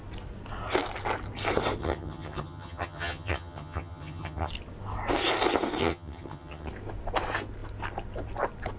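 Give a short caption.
Close-miked eating: bites and chewing of sauce-glazed rolled meat.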